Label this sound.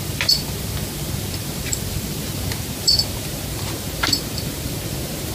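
cat claws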